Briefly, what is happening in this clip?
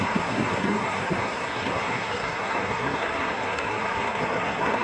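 Steady rushing roar of the climbing Airbus A330-243F freighter's jet engines.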